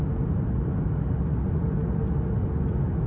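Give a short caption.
Cabin noise of a Boeing 737 MAX 8 on final approach: a steady rumble of engines and airflow with a steady hum.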